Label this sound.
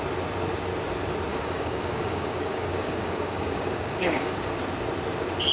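whistle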